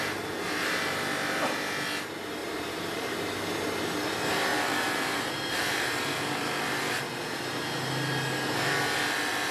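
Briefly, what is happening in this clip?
Bench buffing machine running, its cloth buffing wheel spinning against a Damascus steel knife blade.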